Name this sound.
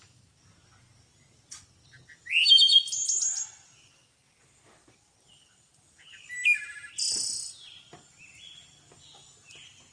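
bird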